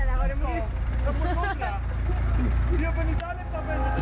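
Deep bass from a car audio system's subwoofers playing loud, with people shouting over it; the bass cuts off about three and a half seconds in.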